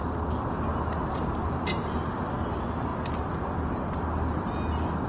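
Steady low rumble of harbour background noise, with a few short, high bird chirps scattered over it.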